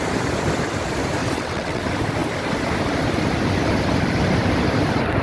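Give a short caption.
Heavy rain pouring steadily.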